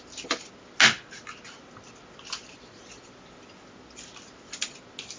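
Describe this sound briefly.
Chromium trading cards being handled and flipped through by hand: scattered soft clicks and scrapes of card edges.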